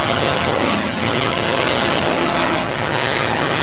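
Several race car engines running hard at once, their overlapping notes rising and falling as the cars accelerate and ease off.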